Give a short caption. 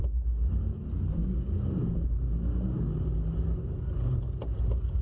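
Demolition derby car's engine heard from on board, loud and revving up and down repeatedly as the car manoeuvres, with clanks and rattles of battered body metal over it.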